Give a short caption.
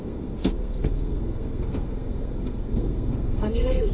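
Car cabin noise while driving: a steady low rumble of engine and tyres heard from inside the car.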